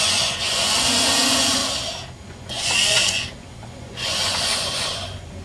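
Small geared electric motors of a Robotix toy robot whirring as it drives and turns, starting and stopping in about four short runs.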